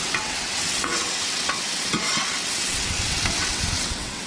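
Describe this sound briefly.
Potato slices sizzling in soy sauce on a hot cast-iron sadj, with a slotted metal spoon scraping and clinking on the pan as they are stirred.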